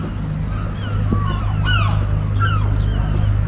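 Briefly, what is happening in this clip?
Gulls calling: many short, downward-sliding cries from several birds, overlapping and repeated, over a steady low hum.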